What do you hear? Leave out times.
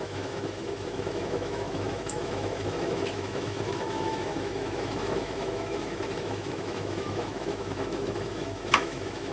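A steady low hum, like an appliance or room tone, with a few faint small clicks.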